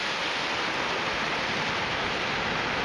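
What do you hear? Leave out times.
Small ocean waves breaking and washing up a sandy beach, a steady rushing hiss that holds at an even level throughout.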